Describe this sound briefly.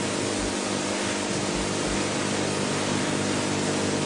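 Steady hiss with a low electrical hum, the background noise of the recording, with no voice.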